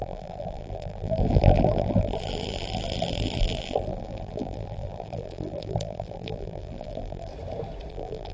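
Scuba diver breathing through a regulator underwater: a rush of exhaled bubbles about a second in, then a hissing inhale lasting under two seconds. Faint scattered clicks run underneath.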